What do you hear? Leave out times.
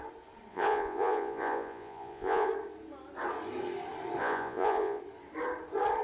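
Large dogs barking, with human voices over them.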